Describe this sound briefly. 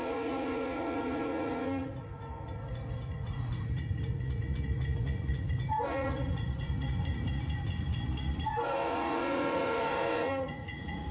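Freight train led by a GE Dash 8-40CW diesel locomotive sounding its air horn.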